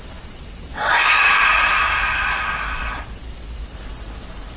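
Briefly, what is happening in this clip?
A man's forceful open-mouthed 'dragon's breath' exhales.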